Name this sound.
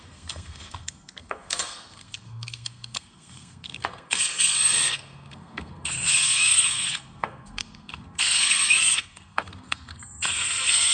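cordless drill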